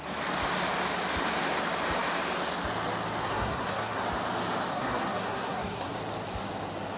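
Water rushing past the hull and churning in the wake of a fishing boat under way, with wind, over a low steady engine drone.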